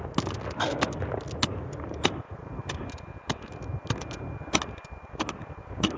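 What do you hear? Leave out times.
Small hand pick (talacho) chopping and scraping into forest soil and pine-needle litter: a quick, irregular run of strikes, digging out a metal-detector target.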